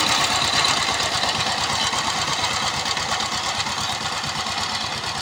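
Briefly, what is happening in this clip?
Power tiller's 12-horsepower single-cylinder diesel engine running steadily under way, its fast even firing beats growing gradually fainter as it moves off.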